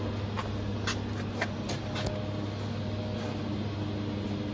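Steady low hum of a powered-up Haas VF-8/40 HE vertical machining centre, its cabinet fans and electrics running with no cutting. A few light knocks and taps in the first half.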